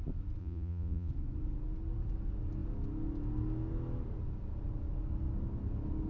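A 2024 Nissan Pathfinder's naturally aspirated 3.5-litre V6 accelerating hard from low speed in Sport mode, heard from inside the cabin over road rumble. Its note climbs and drops back about three times as the automatic transmission upshifts.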